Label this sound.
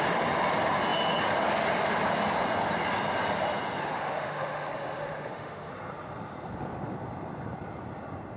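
freight train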